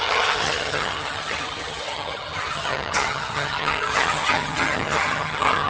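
Steady rushing noise of machinery running, with a few faint knocks.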